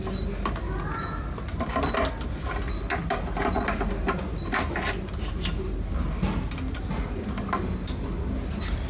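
Power cord being wound around a small portable Makita air compressor: faint, scattered clicks and taps of the cord and plug against its plastic housing.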